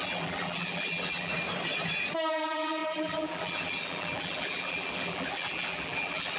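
A train passing on the rail line, its running noise steady throughout. About two seconds in, its horn sounds a single blast of about a second.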